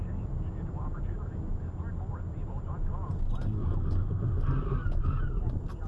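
Road and engine noise inside a car at highway speed, picked up by the dashcam: a steady low rumble. Faint indistinct voices sit under it, and a few sharp clicks come in the second half.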